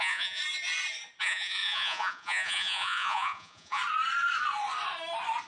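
A puppy crying in a string of loud, high-pitched wails, each about a second long with a wavering pitch, one after another with short breaks: the cry of a puppy left alone for a moment.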